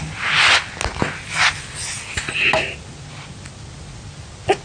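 Handling noise as the phone filming is swung and repositioned: a few light clicks and soft rustles in the first three seconds, then one more click near the end.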